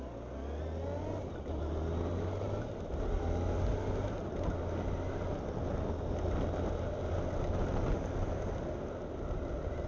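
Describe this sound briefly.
Honda CBR600F motorcycle engine pulling away under throttle.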